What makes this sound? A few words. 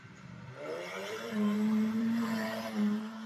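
crosskart engine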